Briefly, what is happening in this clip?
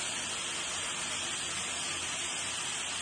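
Aluminium rod breakdown wire drawing machine running.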